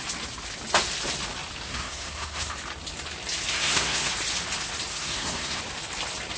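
Rainwater pooled on a plastic-film greenhouse roof splashing and pouring off as the sagging film is pushed up from inside with a wooden pole. There is a sharp knock about a second in and a louder rush of water around three and a half seconds in.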